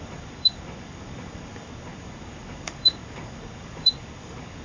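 Handheld light-intensity meter beeping as its buttons are pressed: three short, high-pitched beeps, the second coming just after a faint button click.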